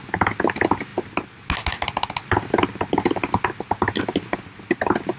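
Typing on a computer keyboard: a quick run of keystrokes with a short pause about one and a half seconds in.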